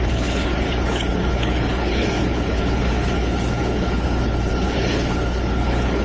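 Steady low hum with hiss, an unbroken background drone, with a couple of faint light ticks about a second in.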